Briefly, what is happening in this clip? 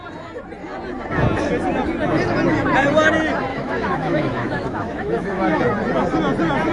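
A crowd of many people talking and calling out at once, with no single voice standing out.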